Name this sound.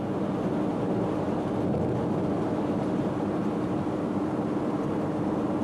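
car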